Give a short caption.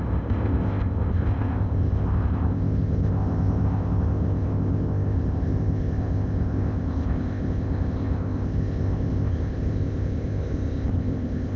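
Can-Am Outlander 1000 ATV's V-twin engine idling.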